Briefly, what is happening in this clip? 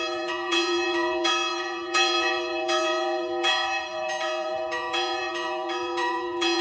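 Two swinging bronze church bells ringing in full peal.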